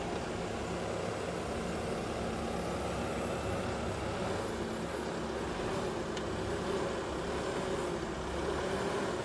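Skid steer's diesel engine running steadily.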